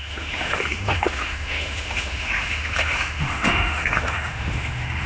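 Hands groping through shallow mud and water, with scattered wet squelches, sloshes and small splashes over a steady low hum.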